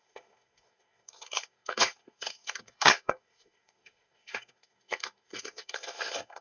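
Cardboard trading-card box being torn open and its packs pulled out and set down: a run of short tearing and crinkling sounds, the loudest about two and a half seconds in.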